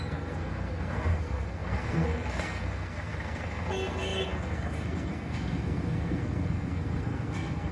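Steady low vehicle rumble, with a short horn toot about halfway through.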